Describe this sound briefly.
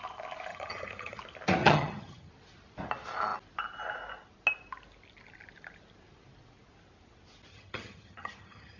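Dishes and cutlery clinking and knocking now and then.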